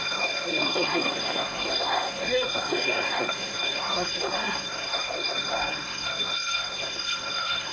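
School fire alarm sounding without a break, a steady high-pitched tone, over the chatter of many children's voices.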